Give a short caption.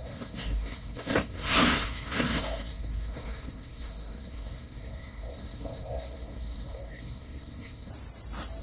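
Insects chirring in a steady, high, unbroken drone, with a few scattered soft clicks and knocks.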